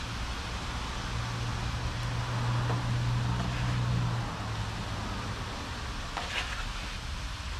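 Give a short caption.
A low rumbling hum that changes pitch a couple of times, with faint sizzling from the kazan of plov underneath and a few light clicks.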